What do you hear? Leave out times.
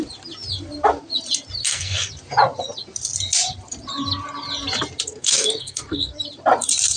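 Chickens clucking with small birds chirping, amid frequent sharp clicks and snaps.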